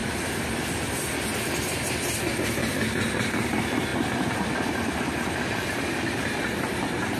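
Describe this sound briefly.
A 3ES5K 'Ermak' three-section AC electric locomotive hauling a heavy freight train grows louder as it approaches.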